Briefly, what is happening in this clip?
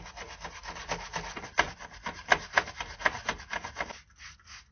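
Hand-disassembly noises from rusted dispenser parts: bursts of scraping and rubbing as corroded metal is pried and worked loose.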